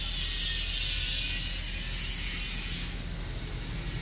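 Honda Click 150 scooter's single-cylinder eSP engine idling, heard close up as a steady, rapid, even pulsing.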